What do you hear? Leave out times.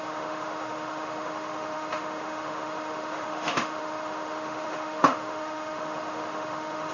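A cat tearing and chewing at a cardboard box and crumpled brown paper: scattered single scratches and rips.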